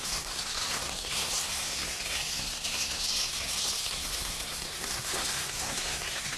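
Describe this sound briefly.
Polenta slices sizzling as they pan-fry, with light scraping as they are turned with a wooden spatula and a fork.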